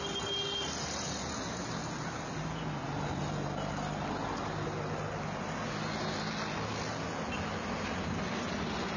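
Steady road traffic noise from cars and trucks passing on a busy road, with an engine hum that grows louder near the end as a vehicle passes.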